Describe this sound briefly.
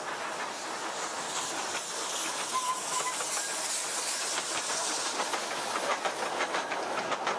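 Small 18-inch gauge steam locomotive running with a steady hiss of steam, together with the clicking of its wheels over the rails.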